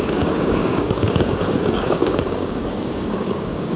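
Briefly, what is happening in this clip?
N-gauge model train running on the layout track, heard from the camera car riding on it: a steady rattling rumble of wheels on rail, with irregular sharp clicks.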